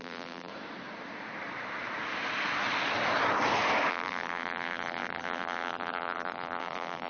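Engine noise of a landing four-engine jet airliner, a Cubana Ilyushin Il-96. It builds to its loudest about three and a half seconds in as the aircraft passes and touches down, then fades.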